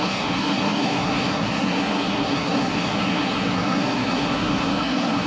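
A motor or engine running steadily at constant speed, a continuous drone made of many steady tones over a fast low pulsing.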